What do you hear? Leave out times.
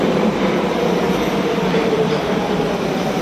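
Nagoya Municipal Subway train running into an underground station platform: a loud rumble and rattle of wheels on the rails and passing cars.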